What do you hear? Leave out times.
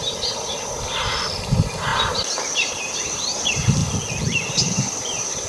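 Birds chirping in many short, quick calls over a steady high insect drone.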